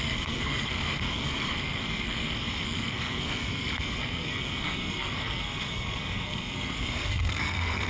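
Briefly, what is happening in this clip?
Rushing wind and engine noise of a light jump plane in flight, heard through its open door.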